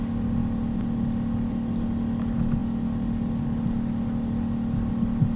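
Steady low background hum with one constant droning tone and no distinct events.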